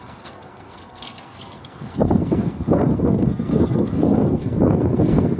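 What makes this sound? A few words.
handling noise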